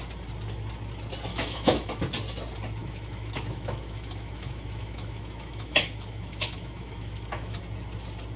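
A pan of chicken and vegetables steaming on the stove, with a soft even hiss over a steady low hum, broken by a few sharp clinks and knocks, the loudest about one and a half and five and a half seconds in.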